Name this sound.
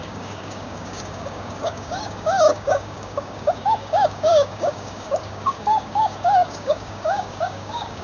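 puppy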